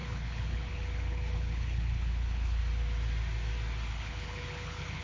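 A first-generation Honda CR-V's 2.0-litre four-cylinder engine running with the car up on jack stands, turning the drivetrain through a newly fitted 2011 Honda Element rear differential. It is a steady low rumble that swells a little in the middle and eases off near the end, with no clunks or grinding: the new differential works.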